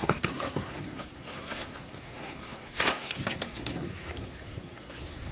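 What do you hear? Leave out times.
Hands handling bundles of fern shoots and greens, with scattered sharp clicks and knocks. Water splashes and sloshes as the greens are washed by hand.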